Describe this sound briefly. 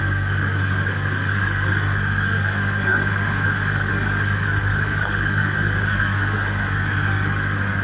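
Cessna 152's four-cylinder Lycoming engine and propeller running steadily in flight, heard as a constant drone inside the cockpit.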